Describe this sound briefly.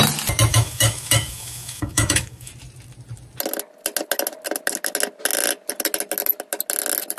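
Metal fork clicking and scraping against a nonstick frying pan while handling a rolled omelette.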